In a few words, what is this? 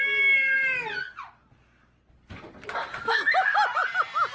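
cat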